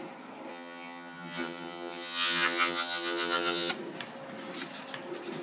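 Plastic housing of a BRK 1839N12R smoke alarm being handled and turned over by hand: a run of quick, scratchy rubbing strokes about two seconds in, lasting about a second and a half.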